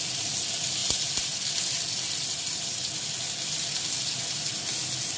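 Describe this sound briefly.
A low steady hum.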